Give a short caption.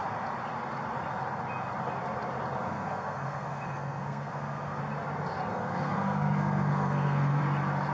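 Steady hum inside a parked police car with its engine running.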